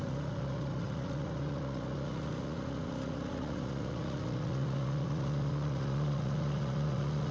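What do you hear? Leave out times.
A 4 hp Tohatsu four-stroke outboard motor running steadily, pushing a square-back canoe, with water rushing past the hull.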